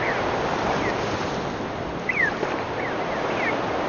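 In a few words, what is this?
ocean waves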